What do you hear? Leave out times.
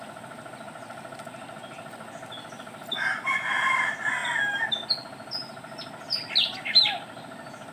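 Birds calling over a steady background hum.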